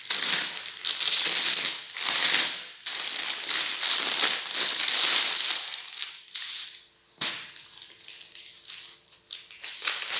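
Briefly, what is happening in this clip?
Plastic packaging crinkling and rustling as a courier mailer bag and a saree's clear plastic wrapping are handled and opened, in repeated bouts with a few sharp clicks.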